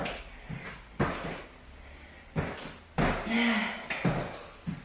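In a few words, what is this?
footsteps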